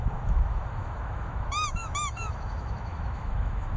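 A rubber squeaky dog toy squeezed and released twice, giving two quick pairs of short squeaks about two seconds in, over wind rumble on the microphone.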